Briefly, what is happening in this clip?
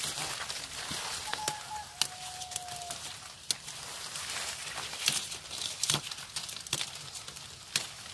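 Leaves being plucked off apple branches by hand: faint, scattered snaps and rustles of foliage.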